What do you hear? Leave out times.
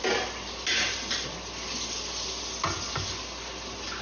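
Food frying in a nonstick pan with a steady low hiss, while a spatula scrapes and knocks against the pan. There are scattered sharp clacks.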